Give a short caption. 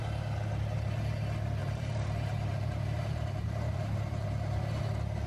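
Peugeot 206 GTi race car's four-cylinder engine idling steadily.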